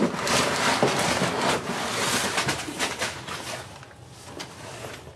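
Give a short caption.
Packaging rustling and tearing as a parcel is opened by hand.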